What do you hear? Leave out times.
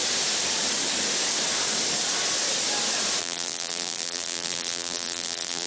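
Metropolis II kinetic sculpture running: a loud, steady rushing whir of hundreds of die-cast toy cars speeding down its plastic tracks, with the conveyor lifts and model trains running.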